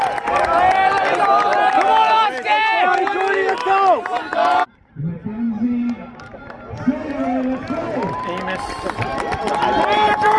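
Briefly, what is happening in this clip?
Trackside spectators yelling and cheering runners on.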